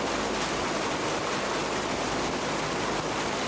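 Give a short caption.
Steady rushing water and wind noise, with a faint low steady hum underneath.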